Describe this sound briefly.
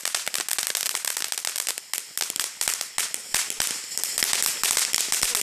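Two ground fountain fireworks spraying sparks, crackling continuously with rapid pops.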